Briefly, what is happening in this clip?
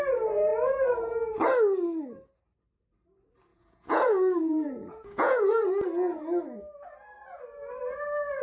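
Malamute-type dogs howling and 'woo-woo' talking in long, wavering howls whose pitch slides up and down.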